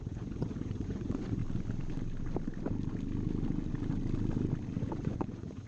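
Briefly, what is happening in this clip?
Small outboard motor running steadily as the jon boat moves along, with water rushing and splashing against the aluminium hull and a few light knocks.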